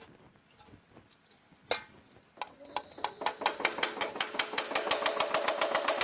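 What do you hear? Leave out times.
Baileigh MH-19 reciprocating power hammer with small thumbnail shrinking dies, rapidly and evenly hammering a sheet-metal bowl with a steady metallic ring.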